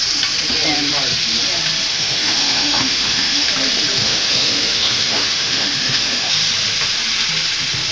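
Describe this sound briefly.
Pieces of jerk chicken sizzling steadily as they fry in several pans on an electric cooktop, with a few sharp clicks of utensils against the pans.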